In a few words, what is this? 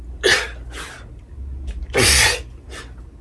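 exhale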